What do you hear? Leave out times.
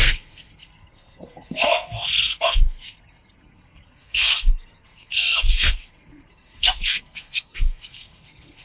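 Pencil writing hiragana on the paper of a practice workbook resting on a pad: short scratchy strokes in quick groups, separated by brief pauses, each stroke with a faint low thud.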